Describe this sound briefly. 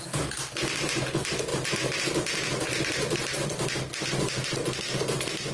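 Antique manual typewriter being typed on quickly: a dense, fast run of typebar strikes clacking against the platen, broken by a few brief pauses.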